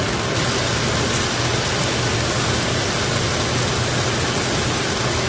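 Steady hiss of a quinoa and vegetable stir-fry cooking in a pan on the stove, with a constant low hum underneath.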